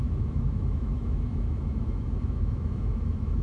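Steady low rumble of road and engine noise heard inside a car's cabin while it drives along a highway.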